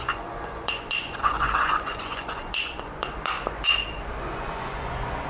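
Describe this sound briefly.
Glass stirring rod scraping and rubbing around the inside of a glass jar as it works thick blue watercolour pigment paste into medium, in continuous repeated strokes.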